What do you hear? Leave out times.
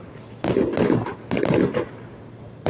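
Aerial fireworks going off.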